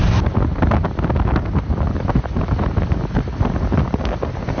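Wind buffeting the microphone out the window of a moving bus, a gusty rumble over the bus's road noise. For the first half-second the bus's steady engine drone from inside the cabin is heard, then it cuts to the wind.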